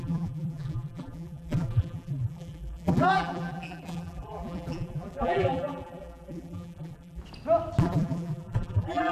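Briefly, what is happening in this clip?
Volleyball thumping.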